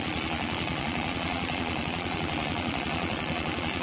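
Single-cylinder 'shallow' diesel engine running steadily to drive a mustard-oil expeller press, with an even, fast chugging beat.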